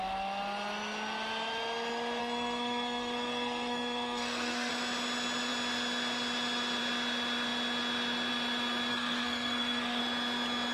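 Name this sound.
electric motor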